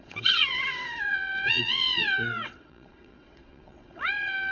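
A cat yowling while being held: one long drawn-out call that slides down in pitch, a short pause, then a second call that starts near the end.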